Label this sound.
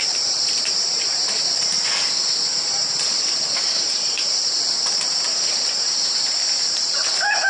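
rooster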